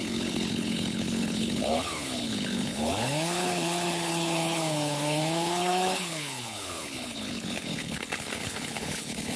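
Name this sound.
chainsaw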